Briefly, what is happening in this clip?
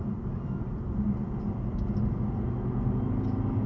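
Car driving, heard from inside the cabin: steady low engine and tyre rumble with a hum, growing a little louder, with a few faint clicks.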